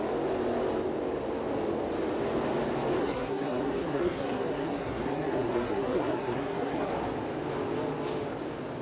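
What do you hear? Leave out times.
Crate late model dirt-track race cars running at speed, the V8 engines of the pack swelling and fading as the cars come round and pass.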